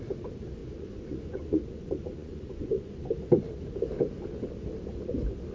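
Muffled low rumble of wind and water lapping around a small fishing boat, with scattered light knocks against the hull. It cuts off abruptly to silence near the end.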